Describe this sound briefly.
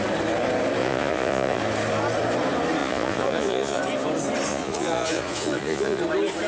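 Engines of several Renault Clio rallycross cars running as the pack drives through the wet, muddy section.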